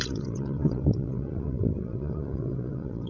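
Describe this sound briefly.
Steady low outdoor rumble, with a few faint ticks.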